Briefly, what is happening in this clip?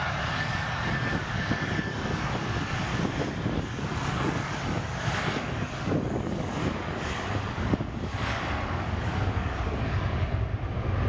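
Airbus A320-family twin-jet's engines spooling up to takeoff power.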